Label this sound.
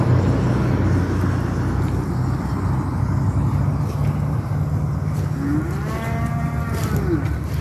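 cow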